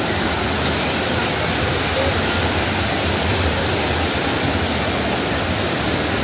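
Steady rushing of a brown, swollen river running high after heavy rain, with one sharp click about half a second in.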